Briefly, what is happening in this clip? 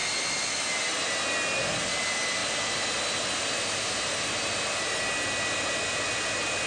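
Jet engine of a jet-powered semi truck running hard, with afterburner flames shooting from its stacks: a loud, steady jet noise with a high turbine whine that wavers in pitch.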